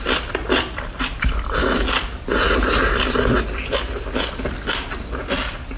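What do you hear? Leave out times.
Crunching bites and chewing of whole green peppers coated in chili flakes.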